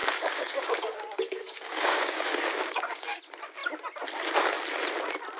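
A flock of chickens clucking in short, scattered calls as they crowd and feed around the feet.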